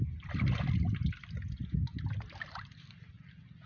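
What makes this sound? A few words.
water splashing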